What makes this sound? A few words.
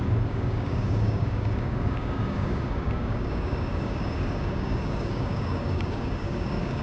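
city ambience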